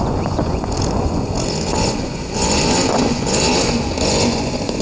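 Converted Cub Cadet (Stihl) 25cc string-trimmer engine on a giant-scale RC airplane, running low and then revved in repeated short bursts from about one and a half seconds in, its pitch rising and falling with each burst.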